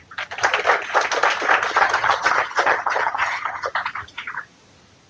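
Audience applauding, starting about half a second in and dying away about a second before the end.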